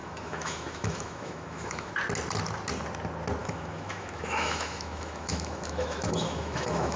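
Irregular small clicks and knocks, about ten in all, from test leads and plugs being handled and moved on a board of carbon resistors, switching the bridge over to the next resistor.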